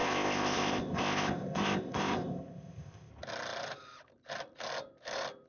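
DeWalt 18V cordless drill driving a bolt down through an aluminium T-top foot into a boat deck. The motor runs steadily for about a second, then in a string of short trigger bursts as the bolts are tightened down.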